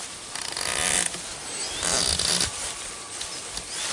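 Schmidt & Bender PM II riflescope elevation turret turned by hand, ratcheting through its 0.1 mil click detents in two quick runs of rapid clicks, the first about half a second in and the second about two seconds in.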